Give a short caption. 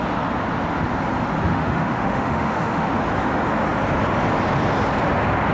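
Jet engines of a Boeing 747 on landing approach passing close overhead.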